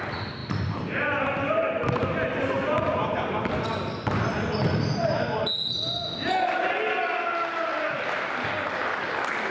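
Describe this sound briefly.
Basketball game sounds in a gymnasium: a ball bouncing on the hardwood court among players' voices, echoing in the hall.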